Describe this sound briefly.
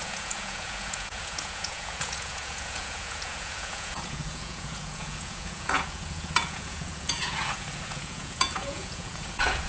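Battered cauliflower fritters deep-frying in hot oil in a metal wok, a steady sizzle.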